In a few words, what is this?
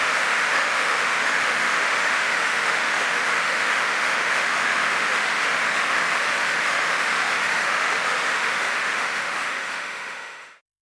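audience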